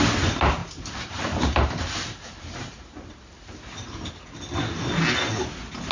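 Heavy canvas tent fabric rustling as it is pulled and handled, with a few short knocks.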